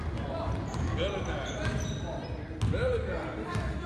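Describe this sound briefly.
Basketball being dribbled and bouncing on a hardwood gym floor, with many short knocks echoing in a large hall, mixed with indistinct voices of players and spectators.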